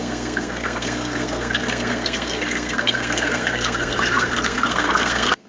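AeroGarden hydroponic pump running with a steady low hum while water trickles and drips through the cheesecloth-lined growing tray.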